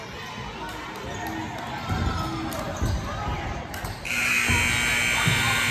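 Basketball thudding on a hardwood gym floor, then the gym's scoreboard buzzer sounds suddenly about three and a half seconds in and holds a loud, steady buzz: the horn ending the first half.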